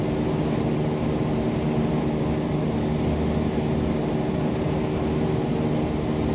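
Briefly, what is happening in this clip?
Thruster T600N microlight's two-stroke engine and propeller droning steadily in flight, with wind rushing over the microphone.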